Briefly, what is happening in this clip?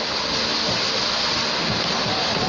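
Steady rushing background noise.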